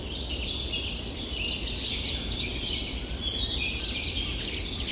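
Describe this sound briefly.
A chorus of birds chirping: many short, high calls overlapping without a break, over a low steady rumble.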